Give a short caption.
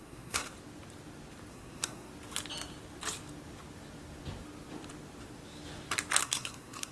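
Silicone spatula pushing caramel-coated sliced almonds around a parchment-lined metal loaf pan.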